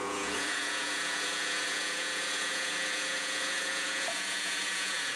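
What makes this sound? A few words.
blender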